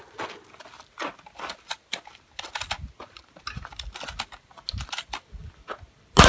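A run of small clicks and rattles as 12-gauge shells are quad-loaded into a Stoeger M3000 semi-auto shotgun's magazine tube. Near the end comes one loud shotgun blast, followed by a steel target ringing with a steady two-note tone.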